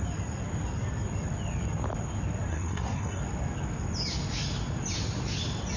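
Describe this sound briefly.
Dusk ambience of a steady high-pitched insect trill over a low rumble.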